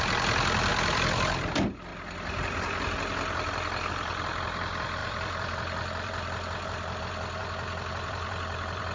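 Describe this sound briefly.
1996 Ford F-250's 7.3 L Power Stroke turbo-diesel V8 idling steadily.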